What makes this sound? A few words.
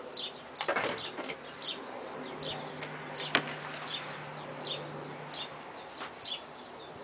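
bird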